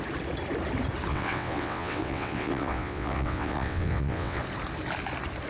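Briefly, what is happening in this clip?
Sea water splashing and lapping, with irregular small splashes, and wind now and then buffeting the microphone.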